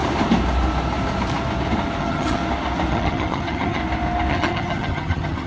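Electric commuter train pulling away from the station, its running rumble slowly fading as it recedes, with a faint steady whine over it.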